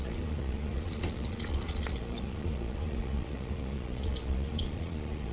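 Small metal clicks and rattles of a balisong's handle, washers and pivot being fitted together by hand, with a quick run of rapid ticks about a second in and a few single clicks near the end.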